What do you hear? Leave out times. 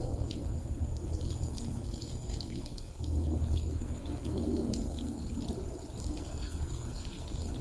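Water from a car-wash hose and foaming brush spattering and dripping on a car, many small irregular splashes over a low rumble, with a steady high whine underneath.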